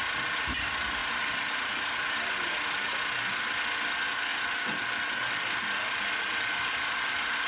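TRS21 solvent recovery pump running steadily with a continuous hum, pushing butane through a closed-loop extraction column while the solvent starts to flow. A single short knock comes about half a second in.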